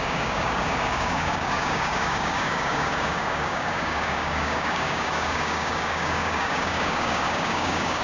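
Heavy downpour: a steady hiss of rain falling on a wet street, with a car driving by on the wet road. Near the end the higher part of the hiss drops away suddenly.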